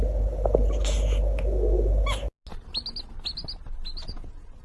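A domestic chick peeping: short, high, rising cheeps in quick runs of about three, starting about halfway through. Before that, a steady low hum with a few faint clicks.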